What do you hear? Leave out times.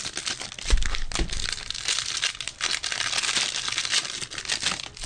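Foil trading-card pack wrappers crinkling and tearing as packs are opened and handled.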